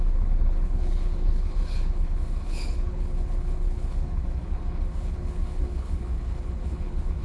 Hukou Township, Hsinchu County - In a local train
In a local train, on the train, Binaural recordings